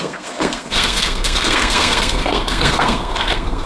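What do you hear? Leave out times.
Debris crunching and crackling underfoot in a wrecked building.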